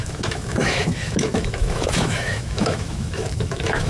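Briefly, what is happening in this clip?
Irregular wooden knocks and thumps of a long wooden pole being pounded down into a box, with small clattering in between.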